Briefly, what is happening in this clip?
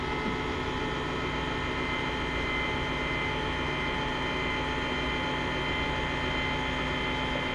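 12 V DC electric linear actuator running as it extends its rod, its geared motor giving a steady whine.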